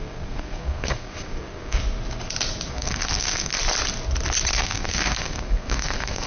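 Foil wrapper of a hockey card pack being torn open and crinkled by hand. It goes in a quick run of crackles from about two and a half seconds in, after a couple of single clicks.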